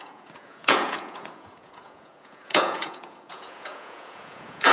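Hand staple gun firing staples into the chicken tractor's wooden frame: three sharp snaps, spaced a couple of seconds apart.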